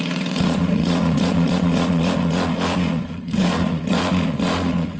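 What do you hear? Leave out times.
A 350cc twin-cylinder, water-cooled, carburetted chopper engine running through its chrome dual exhausts, revved up several times and dropping back between revs.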